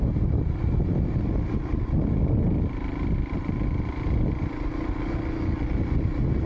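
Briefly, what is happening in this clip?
Motorcycle engine running steadily while riding a dirt trail, its tone wavering slightly in pitch with the throttle, over heavy low rumble.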